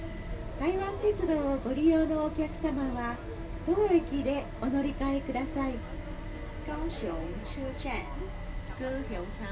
Sinsing, Kaohsiung - Kaohsiung MRT
to Kaohsiung Main Station
高雄市 (Kaohsiung City), 中華民國